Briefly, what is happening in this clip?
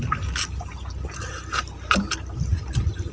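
Scattered small clicks and scrapes as a metal T-handled dehooking rod works a hook out of a diamond trevally's mouth, over a steady low rumble of the boat on the water.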